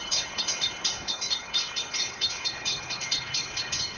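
Railroad grade crossing warning bell ringing rapidly, about four strikes a second, signalling an approaching train.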